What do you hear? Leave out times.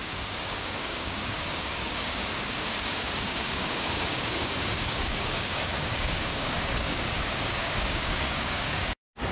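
Steady rush of a small waterfall pouring into a pool.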